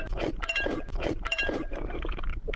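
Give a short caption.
Metal spoon and chopsticks clinking repeatedly against a bowl of boiled eggs in chili broth, mixed with close-miked wet eating sounds.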